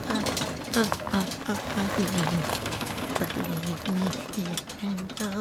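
A man's low voice humming a tune in short, separate notes, about two or three a second, with faint clicks underneath.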